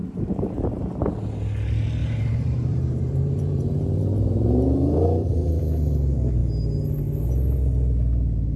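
Engine of a rusty vintage-truck-bodied rock crawler running with a low rumble as it rolls slowly forward, revving up and dropping back about four and a half seconds in.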